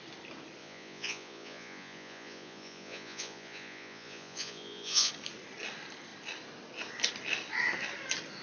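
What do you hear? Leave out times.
Eating by hand: fingers picking at fried hilsa fish and rice on a plate, with chewing and lip smacks making scattered short sharp clicks.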